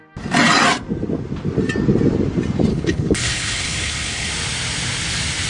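Water sprayed as a fine mist, a steady hiss that starts about three and a half seconds in. Before it come a short loud burst of noise and a crackly rustle.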